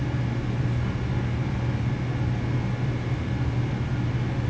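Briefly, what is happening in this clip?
A steady low hum, with a few faint steady tones above it, unchanging throughout.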